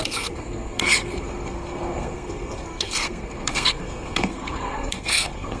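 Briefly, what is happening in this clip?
Metal spoon and fork clinking and scraping against a ceramic plate while eating, in about ten irregular, sharp clinks.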